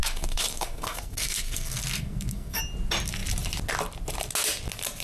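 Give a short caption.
Small plastic zip-lock bags of hamster treats crinkling and rustling as they are handled and unzipped. Dense, irregular crackles and clicks run throughout, with small dry treats clicking against the plastic.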